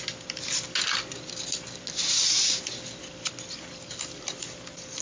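Paper crafting handling noises: patterned cardstock and a paper strip rubbing and sliding over a cutting mat, with a sharp click about a second in and a few light ticks and taps later.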